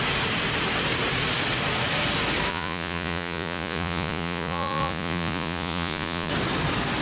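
Steady outdoor background noise, an even hiss-like haze, with a short faint rising pitched sound about three seconds in and another brief faint pitched sound about five seconds in.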